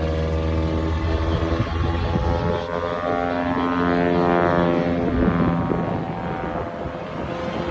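Propeller-driven aerobatic plane's engine droning, its pitch sliding up and down as the plane loops through a smoke-trailing manoeuvre.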